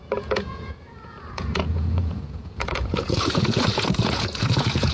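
Plastic bottles being handled, with a few sharp clicks in the first three seconds, then liquid pouring from one plastic bottle into another with a steady splashing rush.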